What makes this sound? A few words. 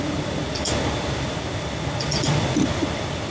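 computer mouse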